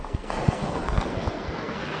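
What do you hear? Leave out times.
Steady wind and small waves washing on the shore, a noisy hiss with no clear rhythm.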